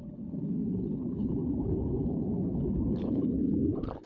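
Muffled underwater rush of bubbles churning around a swimmer who has just plunged into a pool with a chunk of dry ice, heard through a submerged camera: a dense, steady low rumble with the high end cut away by the water.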